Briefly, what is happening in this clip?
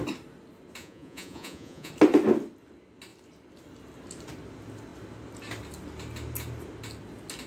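Eating by hand from a stainless steel plate.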